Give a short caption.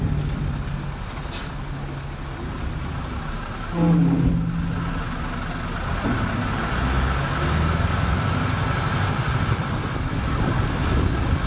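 Heavy truck's diesel engine running, its pitch rising and falling as the engine speed changes.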